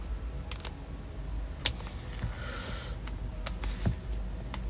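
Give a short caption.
Scattered small clicks and taps, with brief scratching now and then, as a pointed tool and fingertips pick at heat-transfer vinyl lettering on a corduroy fabric pouch.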